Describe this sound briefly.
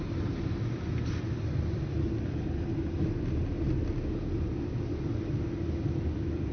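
A car driving slowly on a sandy dirt road, heard from inside the cabin as a steady low engine and tyre rumble.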